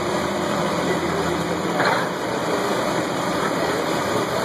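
Caterpillar 345B hydraulic excavator's diesel engine running steadily as it works, with a brief louder noise about two seconds in. The sound cuts off suddenly near the end.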